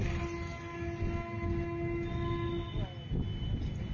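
A horn sounds one long steady note for nearly three seconds and ends with a brief downward slide. A loud thump follows, over a steady low traffic rumble.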